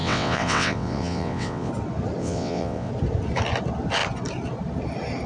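A few faint crinkles and clicks of plastic nine-pocket binder sheets being handled, three close together about half a second in and two more about three and a half seconds in, over near silence.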